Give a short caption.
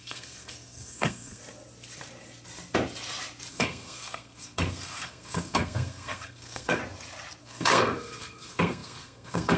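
Floor squeegee worked over wet ceramic tile: the rubber blade scraping and swishing water along, with irregular sharp knocks as the head and handle hit the floor.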